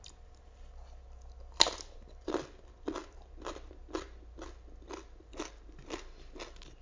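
Close-miked mouth sounds of a person biting and chewing food. One loud bite comes about one and a half seconds in, followed by steady chewing about twice a second.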